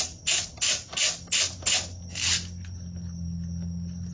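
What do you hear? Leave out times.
Hand ratchet wrench clicking while it backs out the bolts of the M157 engine's camshaft position sensors.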